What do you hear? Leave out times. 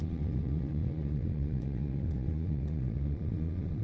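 Jet airliner cabin noise during the climb after takeoff: a steady low rumble of the engines and rushing air, heard from inside the cabin at a window seat, with a faint hum of steady tones above it.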